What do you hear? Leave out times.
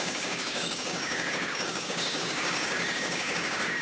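Rapid, continuous gunfire as two handguns shoot up a laboratory, mixed with glass and debris smashing and clattering.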